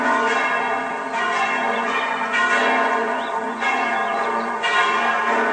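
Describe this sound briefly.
Church bells pealing.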